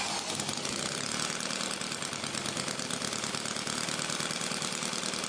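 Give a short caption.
Home-built twin-cylinder horizontally opposed spark-ignition model engine (7/8-inch bore, 3/4-inch stroke, cast-iron cylinders) spun over with an electric drill on the crankshaft.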